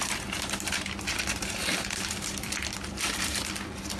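Plastic food packaging of a mentaiko pasta sauce crinkling and rustling as it is handled and opened, an irregular run of small crackles.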